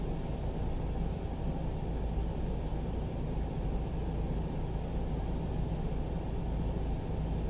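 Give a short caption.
Steady road and engine noise inside a vehicle cruising at highway speed, heavy in the low end.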